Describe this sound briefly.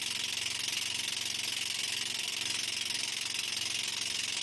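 Towing boat's engine running steadily at speed, under a loud steady rush of wind and water.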